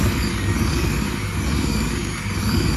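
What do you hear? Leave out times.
Electric hand mixer running, its beaters churning through a thick peanut butter and cream cheese pie filling, a steady motor whine over a loud rumble.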